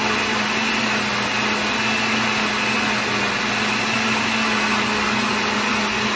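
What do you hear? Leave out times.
Countertop blender running steadily as it purees wet paper pulp.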